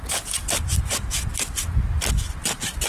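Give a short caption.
Steel spade chopping and levering into root-filled forest soil.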